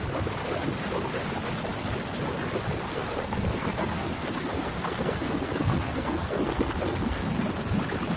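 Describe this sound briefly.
Steady wind rushing over the microphone of a camera moving at road speed.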